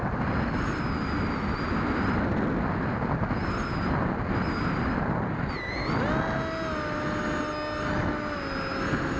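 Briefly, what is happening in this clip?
Electric whine of a 3000Kv brushless inrunner motor and propeller on a Zaggi flying wing in flight, heard through the onboard camera with heavy wind rush. At full throttle the rushing noise dominates.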